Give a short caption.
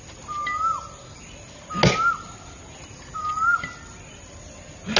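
Axe blows splitting firewood.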